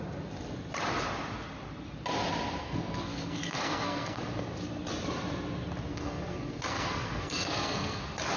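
Badminton rackets striking a shuttlecock during a doubles rally: a series of sharp smacks spaced roughly one to a few seconds apart, each ringing briefly in the large hall.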